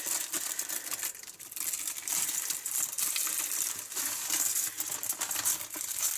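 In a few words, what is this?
plastic packaging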